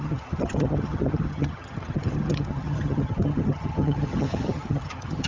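Close-up eating noises: chewing and mouth smacks, an irregular run of soft clicks, with a few sharper clicks among them.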